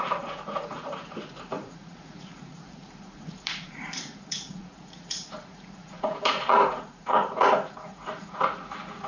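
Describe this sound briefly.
Screws being driven in by hand to fit a metal finderscope bracket onto a telescope tube: scattered clicks, light knocks and scraping of screwdriver, screws and bracket, with a few sharper clicks.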